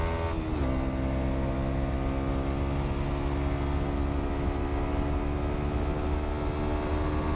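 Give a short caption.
KTM Duke 125's single-cylinder four-stroke engine through an aftermarket Mivv GP Pro exhaust, heard from the rider's seat under way.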